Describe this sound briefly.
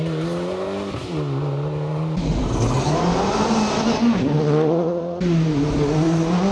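Rally cars driven flat out on a gravel stage. The engines rev up and drop back again and again through gear changes, with gravel noise underneath. The sound breaks off abruptly several times as it cuts from one car to the next.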